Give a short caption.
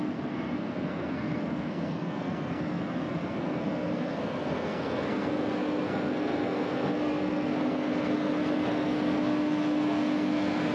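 Diesel engine of a 2001 Freightliner semi truck running at a steady speed under way.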